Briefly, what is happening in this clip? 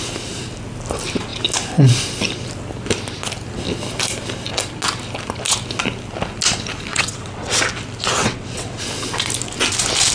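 Close-miked biting and chewing of a burger filled with fried cheese-and-corn spring rolls: irregular crunches and mouth clicks.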